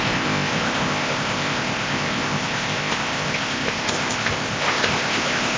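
Steady, even hiss with no distinct pitched sound, and a few faint ticks about four seconds in.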